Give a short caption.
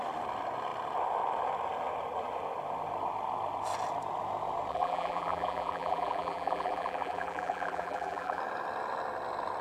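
Steady diesel-style engine idle from the scale RC Land Rover Defender truck's sound unit, played through a small speaker.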